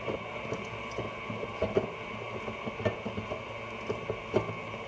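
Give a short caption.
Electric stand mixer running with a steady motor whine, with frequent irregular clicks and knocks from the beater working the dough in the metal bowl as cookie mix is poured in.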